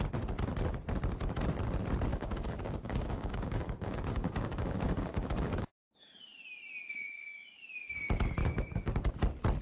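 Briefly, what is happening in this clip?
Dense, loud crackling of fireworks.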